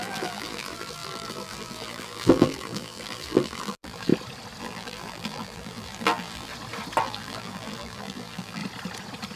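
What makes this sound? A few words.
running water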